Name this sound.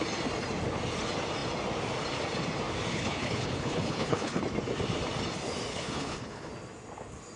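freight train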